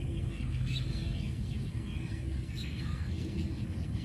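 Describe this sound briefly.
Mixed outdoor birdsong: many small birds chirping throughout.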